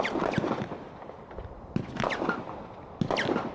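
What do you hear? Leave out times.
Single-ignition firework cake firing a continuous barrage.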